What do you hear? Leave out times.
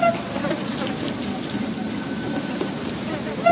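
Steady high-pitched drone of insects, with a few short chirping animal calls.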